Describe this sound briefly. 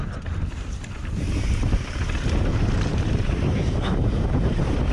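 Wind buffeting an action camera's microphone as a mountain bike descends a dry dirt trail at speed: a steady, heavy rumble.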